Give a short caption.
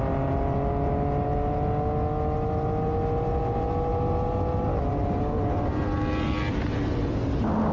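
BMW M3's twin-turbo straight-six at full throttle through the gears, heard from inside the cabin: its pitch climbs steadily in each gear and drops at each upshift, over two separate pulls with several shifts each.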